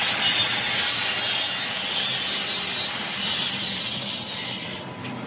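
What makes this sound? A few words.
hammer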